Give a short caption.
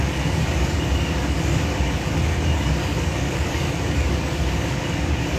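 Kitchen range hood exhaust fan running, a steady low rumble with an even hiss above it.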